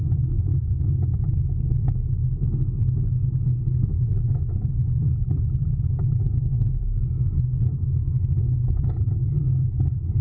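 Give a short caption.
Steady low rumble of a roller coaster train running along its steel track, heard from a camera on the front of the train, with wind on the microphone.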